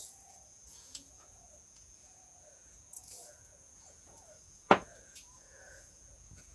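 Sugar pouring off a spoon into an empty cast-iron pot, a brief hiss at the start. Then mostly quiet under a steady high-pitched whine, with one sharp click about five seconds in.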